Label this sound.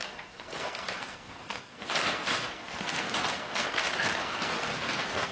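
wrapping paper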